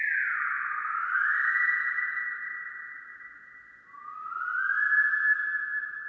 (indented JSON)
{
  "title": "La Chaise-Dieu, France - salle de l'écho",
  "date": "2013-05-02 16:06:00",
  "description": "une pièce carrée, voutée, en pierre... réputée pour la qualité de son acoustique (près de 4 secondes de réverbération). ici quelques jeux de voix, de sifflet pour faire sonner différentes fréquences del'espace.",
  "latitude": "45.32",
  "longitude": "3.70",
  "altitude": "1076",
  "timezone": "Europe/Paris"
}